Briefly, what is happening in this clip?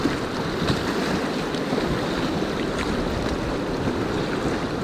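Rushing river rapids around a kayak, with wind buffeting the microphone.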